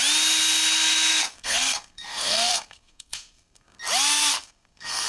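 Milwaukee 2407-22 M12 12-volt cordless drill/driver running with no load in five trigger pulls, the motor whine rising in pitch as it spins up and dropping as it coasts down. The first run is the longest and holds a steady speed; the later ones are shorter and some stay at part speed. There is a single sharp click a little past the middle.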